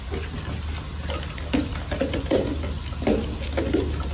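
A steel ladle knocking lightly against a steel pot as a mixture is worked by hand: four or so scattered clinks over a low steady hum.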